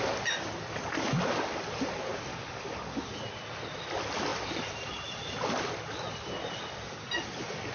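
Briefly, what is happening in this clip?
Outdoor ambience: a steady wash of noise that swells and fades.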